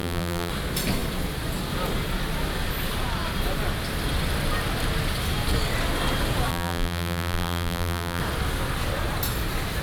Chungli station, Taoyuan County - Walk into the station
Walk into the station, Station hall, Station Message Broadcast
7 February 2017, 17:27